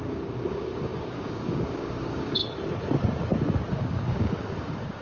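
Steady running noise of motor scooters on the move, engine hum mixed with wind and road noise. About two and a half seconds in there is one short, sharp high-pitched click, and a few low thumps follow over the next second or so.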